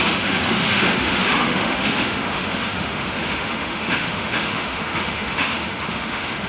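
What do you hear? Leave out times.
Freight wagons of a train rolling past, their wheels clattering over the rail joints. The sound slowly fades as the tail of the train moves away.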